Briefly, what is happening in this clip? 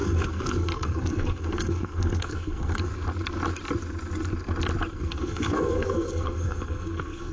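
Mountain bike riding down a leaf-covered dirt trail: tyres rumbling over the ground.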